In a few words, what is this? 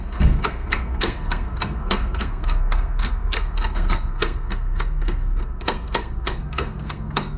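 ratchet wrench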